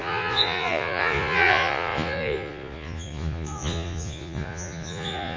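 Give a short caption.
Basketball being played on a hardwood gym floor: sneakers squeaking in short, sharp bursts, the ball bouncing, and voices echoing around a large hall.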